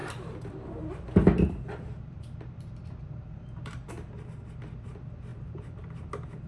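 Hand-tool work on the adjuster screw of an Onewheel GT's VRH bracket: a heavy clunk about a second in, then scattered light clicks as a hex driver works the screw.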